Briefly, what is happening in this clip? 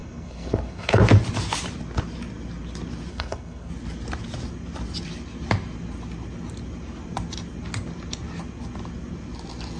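Cardboard and paper packaging being handled as a watch box is opened: scattered taps, scrapes and rustles as the box, paper flaps and band card are slid and lifted.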